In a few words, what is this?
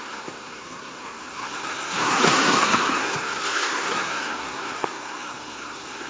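ocean waves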